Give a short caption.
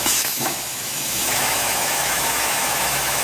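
Card friction feeder machine running.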